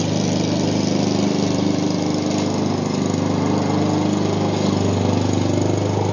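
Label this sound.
lawn mower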